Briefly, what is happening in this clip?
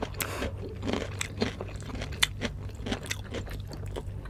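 Close-up eating sounds of chicken liver and gizzard adobo with rice and cucumber salad, eaten by hand: wet chewing and lip smacks with irregular sharp, crunchy bites.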